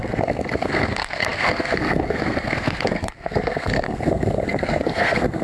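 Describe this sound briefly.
Wind buffeting the microphone of a deck-mounted camera on a Wilderness Systems Tempest 170 sea kayak in rough, building seas, with water rushing and washing against the boat. Scattered sharp ticks come through the steady noise.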